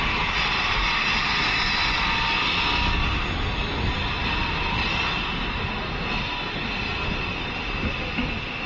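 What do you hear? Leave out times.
Steady outdoor street noise: a continuous low rumble with a faint drone throughout.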